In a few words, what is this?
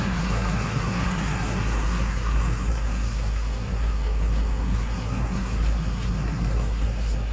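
boat engine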